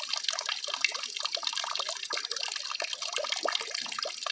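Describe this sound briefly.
Steady trickling and splashing of water in a concrete duck trough: a dense patter of fine drips and spatter.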